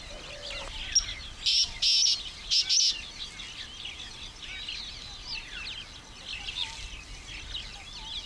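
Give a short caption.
Natural chorus of many small birds chirping and calling in quick short notes.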